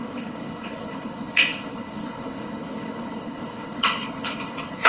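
A spoon clinking against a measuring cup and glass bowl while Greek yogurt is scooped out: one clink about one and a half seconds in, a few light taps around four seconds, and the loudest clink near the end.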